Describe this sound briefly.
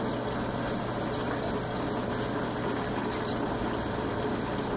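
Saltwater reef aquarium's circulating water: a steady wash of moving water over a low pump hum.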